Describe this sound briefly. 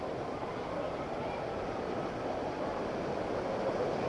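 Rushing whitewater of a river rapid, a steady wash that slowly grows louder.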